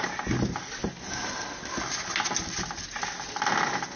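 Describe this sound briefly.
Djungarian hamsters scrabbling in wood-shavings bedding and climbing in a plastic running wheel: irregular scratchy rustling with many light clicks, coming and going in bursts.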